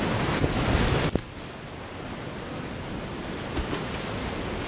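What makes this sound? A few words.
whitewater rapids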